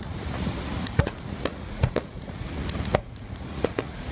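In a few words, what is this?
fireworks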